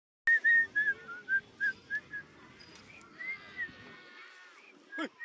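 A quick run of short, high whistled notes, about four a second, followed by a tangle of gliding whistled tones and a few more short notes near the end.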